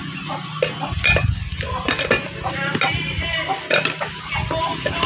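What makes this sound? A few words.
goat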